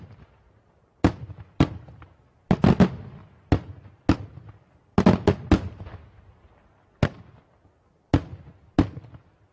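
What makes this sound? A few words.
fireworks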